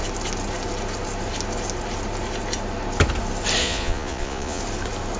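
Metal handling clinks from a brake pipe flaring tool as its forming screw is backed off, with a sharp knock a little past halfway and a short rustle just after, over a steady low hum.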